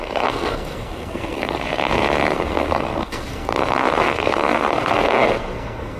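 Hockey skate blades scraping and carving on rink ice through strides and turns: a short scrape, a longer one about one and a half seconds in, and a long, loud carve of nearly two seconds near the end.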